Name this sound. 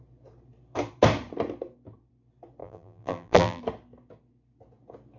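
vegetable chopper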